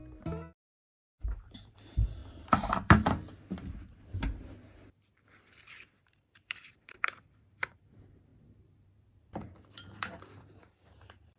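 Crinkling and tearing of packaging as the film lid is peeled off a convenience-store cup of yukgaejang soup and a packet inside it is handled, with a few sharp clicks and light knocks.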